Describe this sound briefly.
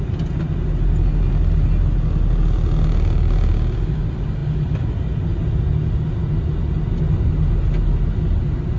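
A car driving along a snowy road, heard from inside the cabin: a steady low rumble of tyres and engine.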